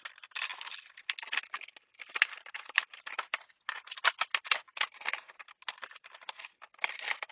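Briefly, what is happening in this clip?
Irregular clicks and rattles of a charging cord and plastic panels being handled inside a Club Car golf cart's battery compartment as the cord is routed and tucked.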